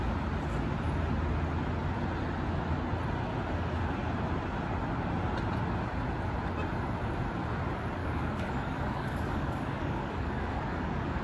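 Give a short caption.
Steady low vehicle rumble: a constant drone with a deep hum underneath, and no distinct events.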